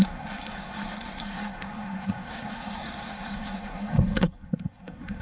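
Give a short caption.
A scuba diver breathing on a regulator, heard muffled through the underwater camera housing.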